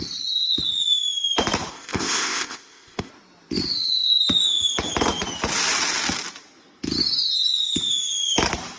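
A multi-shot firework cake fires three shots about three and a half seconds apart. Each is a low launch thump with a whistle falling in pitch and a hiss, followed about a second and a half later by sharp bangs and crackle as the shell bursts.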